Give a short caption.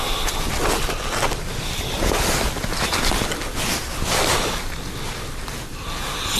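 Gloved hands handling a freshly caught bluegill: scattered rustles and small knocks.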